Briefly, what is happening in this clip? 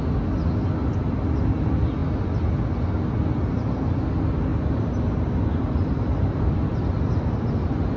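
Steady low rumble of outdoor city background noise, with a faint hum that fades in and out; no bells ring.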